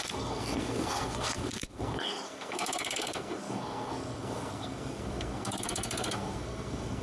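Hand ratchet wrench clicking in two short, quick bursts as its handle is swung back on a bolt in the engine bay, with one sharp metallic knock shortly before the first burst.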